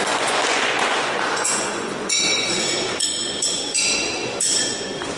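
Throwing knives striking wooden targets: about five sharp knocks in quick, uneven succession past the middle, each with a short metallic ring from the blade. A low murmur of voices sits underneath.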